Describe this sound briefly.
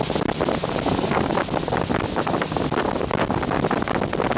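Heavy wind buffeting the microphone on the deck of the K-13 motorboat running at speed, with water rushing along the hull and a low steady drone underneath.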